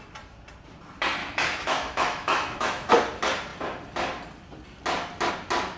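Repeated sharp knocks of a tool tapping ceramic floor tiles as they are set, about three a second, with a short break a little before the end.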